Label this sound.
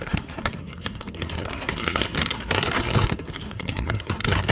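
plastic bag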